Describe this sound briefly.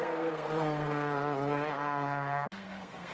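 Rally car engines, a Škoda Fabia and a Peugeot 208, revving hard up through the gears and dropping off as the cars lift and brake for corners, with tyre noise from sliding on the loose surface. The sound jumps abruptly several times between passes.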